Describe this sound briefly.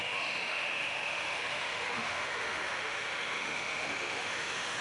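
Radio-controlled scale model Mercedes truck driving slowly, its drive motor and gearbox giving a steady mechanical whine.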